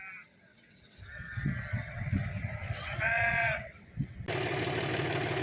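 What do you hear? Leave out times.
Sheep in a flock bleating, several short calls one after another.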